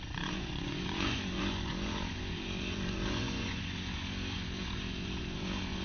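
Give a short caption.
Yamaha YFZ450 quad's single-cylinder four-stroke engine running under load on a trail ride, the revs rising and falling with the throttle throughout.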